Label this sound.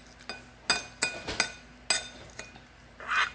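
spoon and bowl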